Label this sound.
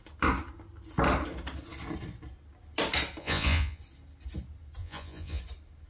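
handling noise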